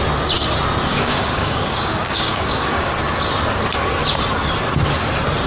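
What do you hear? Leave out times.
Sharp little clicks of plastic Gunpla model kit parts being pressed and snapped together by hand, about a dozen scattered through, over a steady low background hum.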